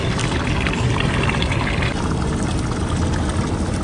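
Water splashing and trickling at a boat's side as a striped bass held by the jaw is lowered into the water and let go, louder in the first couple of seconds and then settling to a softer wash.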